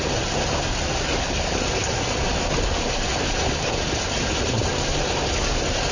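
Steady rush of running water from a small stream.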